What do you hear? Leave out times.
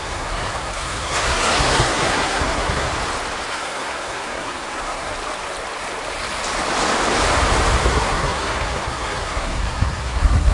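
Small waves breaking and washing up a sandy shore.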